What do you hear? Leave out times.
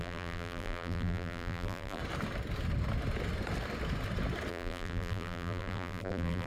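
Specialized Turbo Levo e-mountain bike rolling down a dirt forest trail: knobby tyres crunching over dirt, leaves and twigs, with the frame and parts rattling and knocking over roots and bumps.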